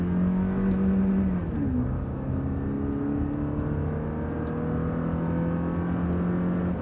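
Toyota Tacoma's four-cylinder engine accelerating hard from a stop with the automatic shifted manually, heard from inside the cab. The engine note steps down as it shifts up about one and a half seconds in, climbs steadily through the next gear, then drops again near the end.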